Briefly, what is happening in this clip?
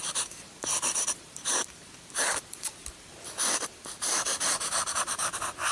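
Pencil sketching on paper: a string of quick scratchy strokes as lines are drawn and gone over, with short pauses between.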